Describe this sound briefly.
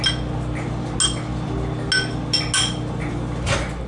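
A metal fork clinking against a glass salad bowl as a salad is stirred.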